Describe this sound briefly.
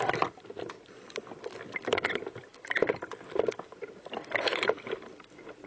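Water sloshing and churning around a camera held just under the surface, with swimmers splashing, coming in irregular surges and broken by sharp clicks and knocks.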